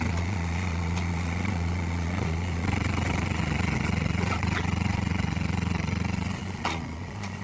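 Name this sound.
skid steer loader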